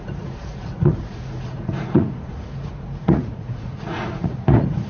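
Glass mixing bowl knocking dully on the countertop as cauliflower dough is pressed and kneaded by hand: four knocks about a second apart, the last one loudest.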